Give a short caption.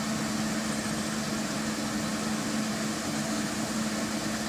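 Light rail vehicle standing at the terminus, its onboard equipment giving a steady, unbroken hum with a low drone.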